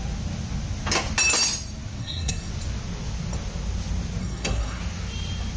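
A metal spanner clinks against the front steering linkage under the car during a wheel alignment: a few sharp clinks about half a second in, the loudest just after, then lighter ticks. A steady low hum runs underneath.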